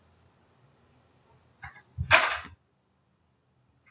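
Handling noise: after a quiet stretch, a faint short scuff just before two seconds in, then a loud half-second thump and scrape.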